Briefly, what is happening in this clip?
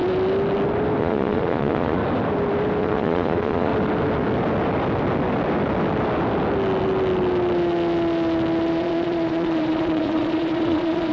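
Honda CBR600RR inline-four engine at high revs under race riding, its pitch climbing and falling several times as the rider works the throttle through the corners, over a constant rush of noise.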